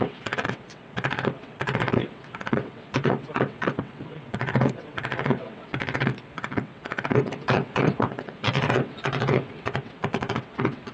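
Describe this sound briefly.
Wooden mallet tapping a carving chisel into hardwood.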